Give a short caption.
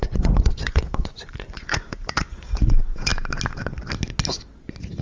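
Fingernails tapping and scratching on a glass perfume bottle close to the microphone: quick, irregular clicks.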